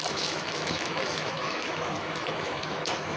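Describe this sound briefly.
A few faint ticks of a steel ladle against a small tempering pan.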